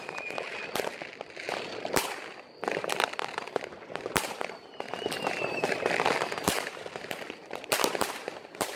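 New Year's Eve fireworks going off all around: irregular sharp bangs of firecrackers and rockets over a continuous crackle. A whistling rocket sounds at the start and another about four and a half seconds in, each whistle drifting slightly lower.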